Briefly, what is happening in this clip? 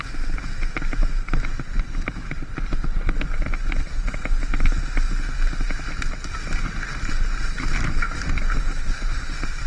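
Mountain bike riding down a dirt trail, heard from a camera on the rider: a steady rush of tyres on dirt and wind, with many small rattles and knocks from the bike over the rough ground.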